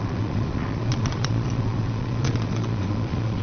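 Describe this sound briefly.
Typing on a laptop keyboard: short, irregular key clicks in quick runs with brief pauses. A steady low hum lies underneath.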